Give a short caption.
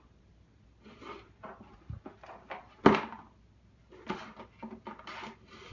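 Small cardboard box scraped and knocked about as two Bengal cats push their heads and paws inside it after treats: irregular rustles, scrapes and knocks.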